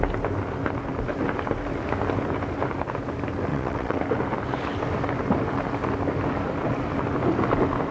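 Wind buffeting the microphone on a moving boat over choppy water, with a dense, crackly rush of water and a faint steady motor drone underneath.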